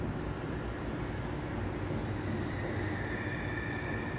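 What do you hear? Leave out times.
A steady low mechanical hum and rumble.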